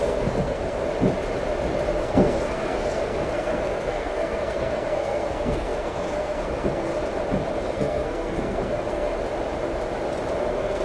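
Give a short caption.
Suburban electric train running at speed, heard from inside the carriage: a steady rumble and hum.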